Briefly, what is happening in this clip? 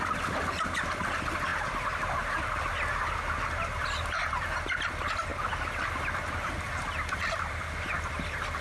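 A large flock of 33-day-old broiler chickens calling together: a dense chatter of many short cheeps.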